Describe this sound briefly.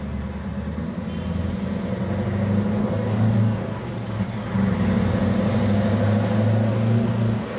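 Scania V8 truck with a loud open-pipe exhaust driving close past and pulling away. The engine note breaks off and picks up again several times as it accelerates.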